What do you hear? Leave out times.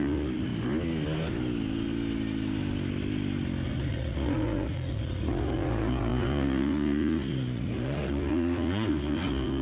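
Husqvarna FC 250 four-stroke single-cylinder motocross bike being ridden hard, the engine revving up and down over and over as the throttle is opened and closed through shifts. The pitch drops off sharply several times before climbing again.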